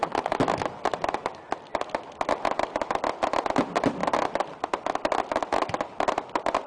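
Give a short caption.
Fireworks display.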